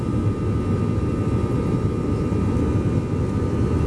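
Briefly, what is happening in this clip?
Cabin noise of an Airbus A321 taxiing, heard from a seat over the wing.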